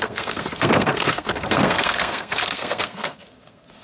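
Plastic mailer bag crinkling and rustling as it is handled, in quick irregular crackles that stop a little after three seconds in.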